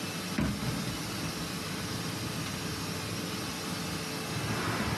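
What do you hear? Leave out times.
Vacuum cleaner running steadily in blow mode.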